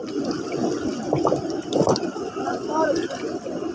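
Shallow river water sloshing and splashing as hands work among the stones at the water's edge, with two sharper, louder splashes about a second and two seconds in.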